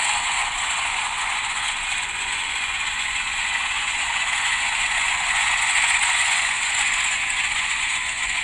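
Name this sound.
toy train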